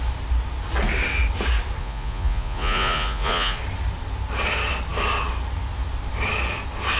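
A person breathing audibly near the microphone, in-and-out pairs about every second and a half. There is a knock about a second in.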